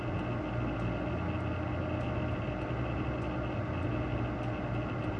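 Ceramic space heater running on its maximum setting: a steady fan whir with a faint steady hum.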